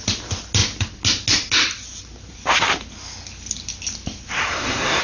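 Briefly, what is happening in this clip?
Two dogs play-wrestling on carpet: scuffling with short sharp snaps and huffs.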